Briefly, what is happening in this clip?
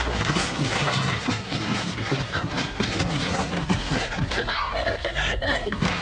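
A man and a woman struggling: hurried footsteps, scuffling and knocks, with the woman's cries and gasping, sobbing breaths in a few short stretches.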